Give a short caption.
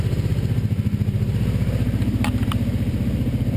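ATV engine running steadily as the machine rolls along.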